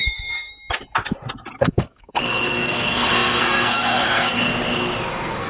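A few sharp clicks, then a table saw running from about two and a half seconds in. Its sound brightens through the middle as it makes a bevel cut in a walnut board.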